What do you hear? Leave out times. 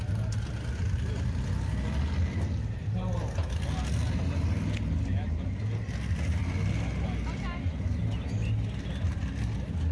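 Drag-race cars running at the starting line with a loud, loping rumble.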